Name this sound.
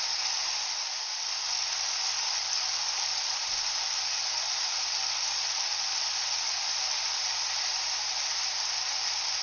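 hiss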